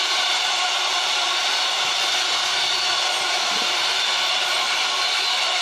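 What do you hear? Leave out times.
The wagons of a long intermodal freight train rolling past close by.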